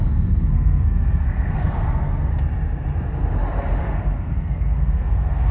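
Car cabin noise while driving: a steady low road and engine rumble.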